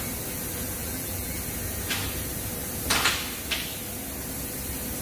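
Three brief scrapes and knocks of metal parts as the lower control arm is handled by hand under the car, the loudest about three seconds in, over a steady workshop background hum.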